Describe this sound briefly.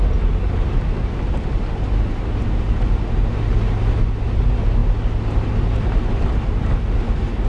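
Jeep driving on a gravel dirt road: a steady low engine and tyre rumble.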